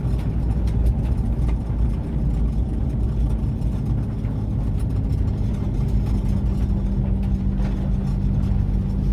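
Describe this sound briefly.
Car engine and tyre noise heard from inside the cabin while driving on a wet road: a steady low hum with road rumble throughout.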